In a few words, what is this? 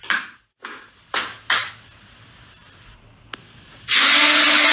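blender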